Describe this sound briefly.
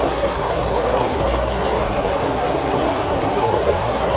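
A steady, even rushing background noise.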